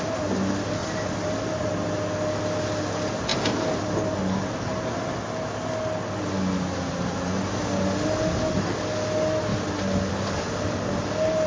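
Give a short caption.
Heavy demolition excavator's diesel engine and hydraulics running steadily under load, with a steady whine and a few short knocks from the work.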